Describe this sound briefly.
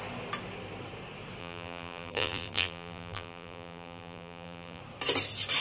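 Metal spoon knocking and scraping against a metal frying pan as cooked orecchiette pasta is spooned into it, in several short clattering bursts.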